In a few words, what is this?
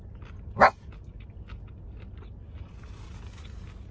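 dog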